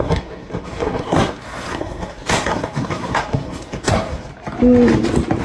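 Cardboard box and packaging being handled and opened: rustling with several sharp knocks and taps, the loudest a little before halfway.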